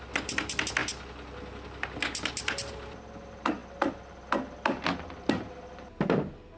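Pneumatic staple gun firing into roofing membrane on a wooden roof deck: two quick runs of sharp shots, then single shots about every half second.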